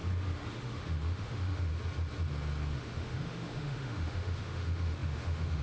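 Aquarium aeration: a loud steady low hum with a hiss of bubbling air over it.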